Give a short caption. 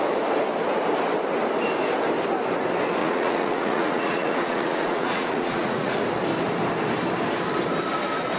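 New York City subway train running through the station, a loud, steady rumble of steel wheels on rail.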